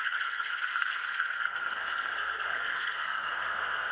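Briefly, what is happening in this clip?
Howes DCC sound decoder in a Bachmann class 47 model locomotive, playing a diesel engine idling steadily through the model's small speakers.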